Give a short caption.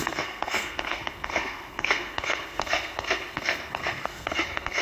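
Ghengis Fireworks category 4 firework cake firing.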